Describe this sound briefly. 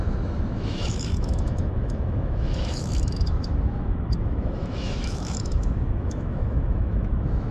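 Spinning fishing reel under load from a hooked fish.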